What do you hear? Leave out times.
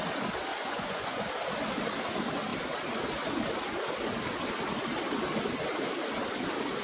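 Small rocky stream running steadily over stones. A few light clicks.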